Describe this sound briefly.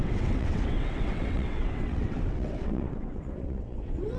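Wind buffeting the microphone of a camera held out in the open air during a tandem paraglider flight. It is a steady, loud rush that swells and eases, with a faint high whistle coming and going.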